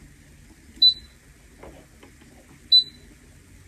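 Two short high-pitched confirmation beeps, about two seconds apart, from the touchscreen of a Brother ScanNCut DX SDX125 cutting machine as its on-screen buttons are pressed.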